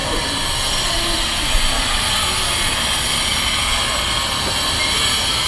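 Angle grinder with its disc working against metal: a steady hissing grinding noise with a faint high whine in it, holding an even level.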